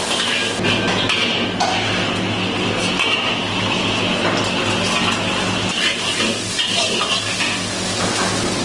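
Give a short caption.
Metal spatula scraping and clanking against a wok as egg, chicken and vegetables are stir-fried, with frequent sharp clicks of metal on metal. Under it run frying sizzle and a steady low hum.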